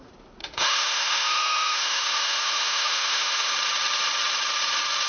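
Ninja blender switching on with a click about half a second in and running steadily at full speed, blending toasted dried chiles de árbol with oil.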